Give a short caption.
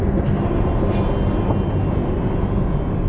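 City street traffic.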